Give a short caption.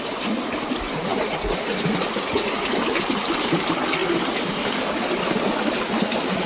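Steady rushing of flowing water, a small stream or channel running close by.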